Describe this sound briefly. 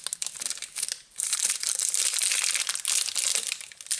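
Fingers scratching and crinkling the wrapper of a bar of Super Popeye soap: a continuous crackling scratch broken by a couple of short pauses.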